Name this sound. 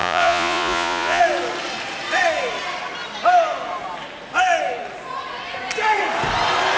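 wrestling ring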